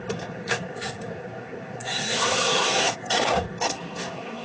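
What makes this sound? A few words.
cordless drill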